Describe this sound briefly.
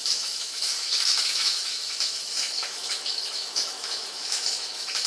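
Fresh curry leaves sizzling and crackling in the hot oil of a tadka (tempering of mustard seeds, urad dal and chilies) in a small saucepan.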